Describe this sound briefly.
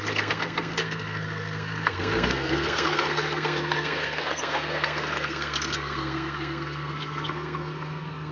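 Komatsu D20P bulldozer's diesel engine working in repeated cycles.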